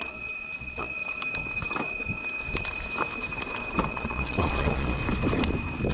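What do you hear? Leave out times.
Mountain bike riding down a dirt trail.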